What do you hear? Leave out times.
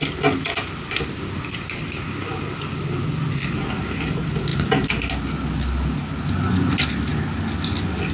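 Scattered light clicks and scrapes close to the microphone, handling noise against a faint low hum.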